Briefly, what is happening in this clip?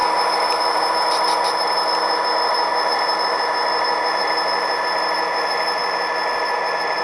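HO-scale model freight train running past, a steady motor whine over the rolling noise of its wheels on the track.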